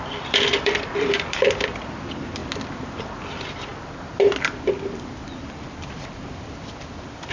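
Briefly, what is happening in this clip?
A child handling plastic toys and a plastic bucket on a paved patio: scattered clicks, knocks and clatters in several short bursts.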